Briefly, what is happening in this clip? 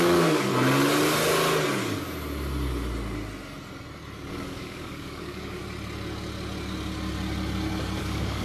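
Dodge Ram's Cummins turbodiesel doing a burnout: it runs steadily with a high whistle.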